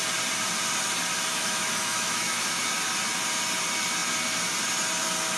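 RIDGID 12-gallon wet/dry shop vacuum running steadily: a constant rushing whine with several steady tones over it.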